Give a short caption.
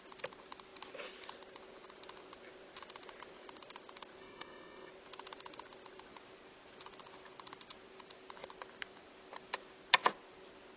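Technics SL-5 linear-tracking turntable running: faint irregular clusters of fine ticking over a steady low hum.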